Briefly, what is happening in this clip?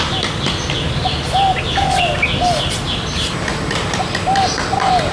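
Birds calling: a rapid high-pitched chirping series and repeated lower short calls in twos and threes.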